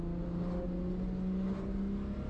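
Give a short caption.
Mk3 Volkswagen GTI's VR6 engine pulling the car on the road.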